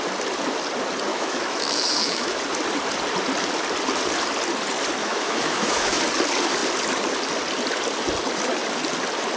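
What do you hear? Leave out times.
Shallow freestone stream rushing steadily over a rocky riffle, an even hiss of running water.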